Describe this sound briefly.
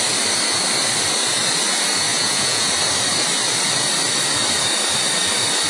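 Esky CO-Comanche coaxial RC helicopter in flight: its small electric motors give a steady high whine over the hiss of its rotors, the pitch wavering slightly with throttle.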